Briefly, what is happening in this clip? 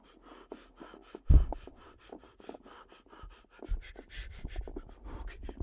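Rapid, heavy panting close to a phone's microphone.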